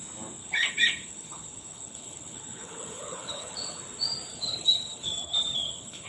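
Oriental magpie-robin calling: two loud notes about half a second in, then a run of clear whistled notes stepping down in pitch. A steady high insect trill runs underneath.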